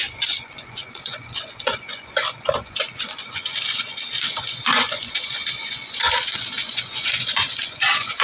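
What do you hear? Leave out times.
Metal tongs clicking and scraping against a ridged grill pan as wrapped kebab sandwich triangles are turned and lifted, many quick irregular clicks over a steady sizzle from the pan.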